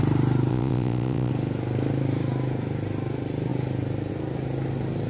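A motorcycle engine running close by, a steady low putter that gets slightly quieter over the seconds.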